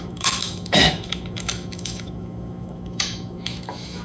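Crab leg shell cracking and crunching as it is bitten and broken open: a few sharp cracks about a second in, the loudest among them, and one more near the end.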